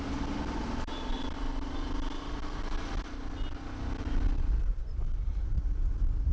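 Motorcycle engine running steadily under heavy wind rumble on the microphone while riding pillion. The engine tone drops away about four and a half seconds in, leaving mostly wind rumble.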